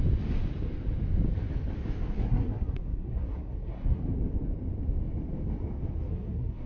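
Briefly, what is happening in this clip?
Freight train of container flat wagons, some loaded and some empty, rolling past: a steady rumble of steel wheels on rail with a few sharp clanks.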